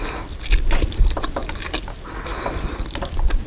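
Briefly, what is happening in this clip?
Close-miked eating sounds: mouthfuls of Maggi instant noodles being chewed, with a metal fork scraping and tapping the plate as it twirls the noodles, in irregular bursts of clicks and smacks.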